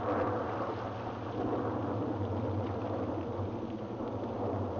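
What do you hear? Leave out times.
Thunder rumbling in several long rolls that swell and fade, over a steady low hum.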